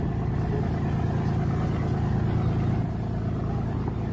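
Boat engine running steadily, a low, even drone.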